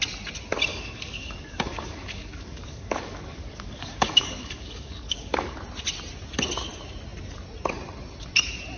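Tennis rally on a hard court: racket strikes and ball bounces, a sharp pop about every second, over a low steady crowd hum.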